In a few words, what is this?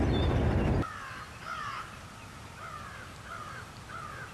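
crow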